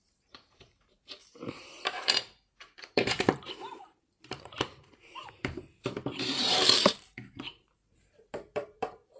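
LEGO plastic pieces clicking, rattling and rubbing as a cat-suit power-up is pulled off a LEGO Mario figure and the figure is handled, with a longer scraping rustle about six to seven seconds in.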